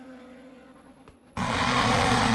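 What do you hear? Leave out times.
Rally cars at full throttle passing at close range, engines revving hard with pitch rising through the gears and falling away; three separate passes with abrupt cuts between them.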